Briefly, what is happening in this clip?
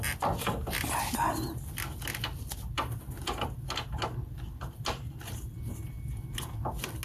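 Small, irregular metallic clicks and taps of nuts being fitted by hand onto the studs of a Honda Odyssey engine mount bracket, with a steady low hum underneath.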